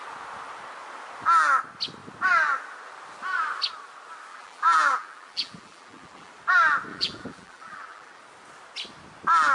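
Large-billed crow cawing loudly, six harsh caws at irregular intervals of one to three seconds.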